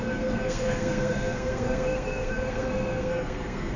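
MTR C-train standing at the platform with its doors open: a steady tone with a couple of fainter higher overtones over the hum of the train and station. The tone cuts off about three seconds in.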